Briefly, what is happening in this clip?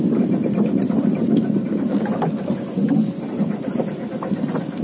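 Wind buffeting the microphone and water moving around a small open boat, easing off gradually.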